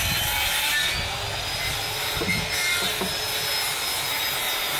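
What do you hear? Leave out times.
A hand-held electric woodworking tool cutting or shaving timber planks.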